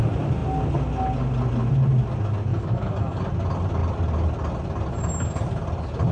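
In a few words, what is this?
bus engine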